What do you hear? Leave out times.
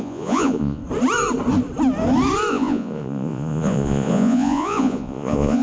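FPV quadcopter's brushless motors and propellers whining, pitch swooping sharply up and down over and over as the throttle is punched and chopped in freestyle flight.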